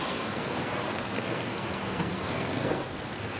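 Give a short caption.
Wooden fish-cake skewers knocking against a stainless-steel eomuk broth tray as they are sorted, a few sharp clicks over a steady hiss.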